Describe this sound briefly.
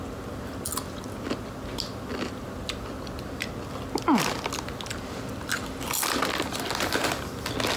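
Thin Lay's potato chips being bitten and chewed.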